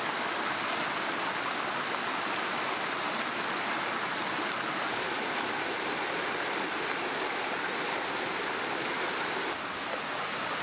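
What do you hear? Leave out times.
Steady rush of running water from a stream.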